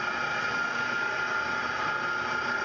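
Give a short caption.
Electric motor and gear drive of a Colton single-arm sigma-blade mixer running empty at steady speed: a constant mechanical hum with a steady high whine.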